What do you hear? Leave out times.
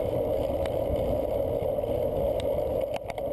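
Steady wind and riding noise picked up by a handlebar-mounted camera on a cyclocross bike moving over grass and dirt: the rush of air with tyre rumble and bike rattle beneath it, broken by a few brief dropouts.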